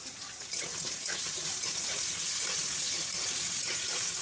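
Diced onions sizzling in hot oil in a metal kadai, with a flat spatula scraping and tapping the pan now and then as they are stirred.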